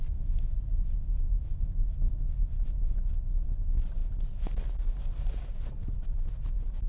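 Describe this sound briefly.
Wind buffeting the camera's microphone.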